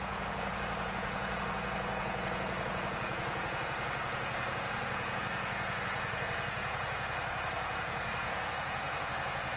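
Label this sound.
motorcycle engine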